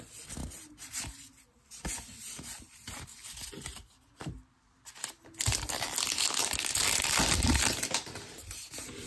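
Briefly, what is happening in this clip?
Baseball card pack wrappers being torn open and crinkled, in two loud stretches.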